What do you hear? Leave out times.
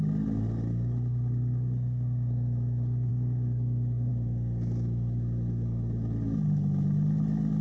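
Toyota Supra's 2JZ-GTE twin-turbo straight-six running just after a start.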